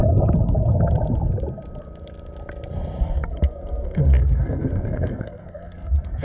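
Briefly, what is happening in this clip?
Scuba diver breathing underwater through a regulator.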